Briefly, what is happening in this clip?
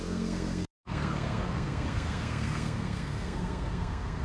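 Street traffic with a motor vehicle's engine running close by over steady road noise.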